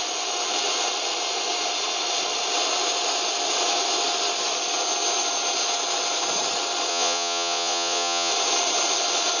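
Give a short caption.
Small homemade jet engine running steadily on its test stand: a loud, even rushing noise with a high turbine whine that drifts slowly lower in pitch.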